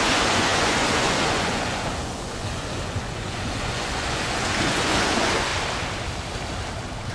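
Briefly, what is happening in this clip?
Sea waves breaking and washing onto the beach.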